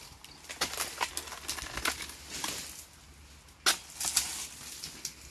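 Oil palm harvesting chisel (dodos) on a long pole chopping into the base of palm fronds and a fruit bunch stalk: a series of uneven, sharp cutting strikes with rustling of the fronds, the loudest strike about three and a half seconds in.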